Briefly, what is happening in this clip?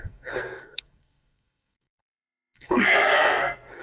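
A man breathing hard from exertion during dumbbell lunges: two short exhales.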